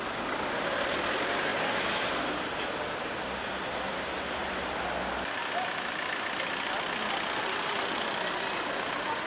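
Street traffic: vehicle engines and tyres on the road, swelling as one passes about one and a half seconds in, with a low rumble that cuts off about five and a half seconds in.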